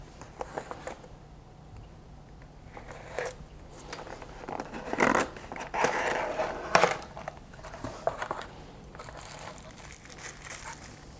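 A cardboard mailer box being opened by hand. Light scuffs and taps come first, then rough tearing noise as the box is pulled open, the loudest part, about halfway through. Near the end a bubble-wrap bag crinkles as it is lifted out.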